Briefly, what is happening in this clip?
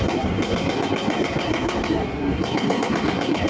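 Hydraulic rock breaker on a Hyundai 215L excavator hammering into a rock face: a rapid, even clatter of blows over the diesel engine's running.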